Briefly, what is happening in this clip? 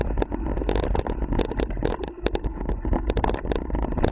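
Mountain bike riding over dirt singletrack: a steady rumble of tyres on the trail with constant clattering and rattling from the bike over the bumps.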